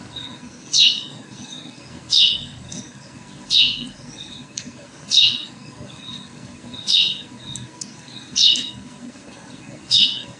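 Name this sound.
bird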